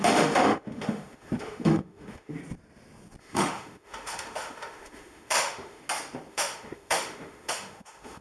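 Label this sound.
handling noise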